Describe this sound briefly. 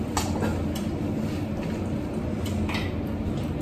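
A few light clicks of metal spoons against plates and serving bowls during a meal, over a steady low room hum.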